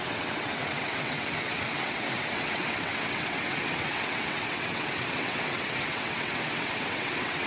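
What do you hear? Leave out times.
Tall waterfall plunging onto rocks and into its pool: a steady, unbroken rush of falling water.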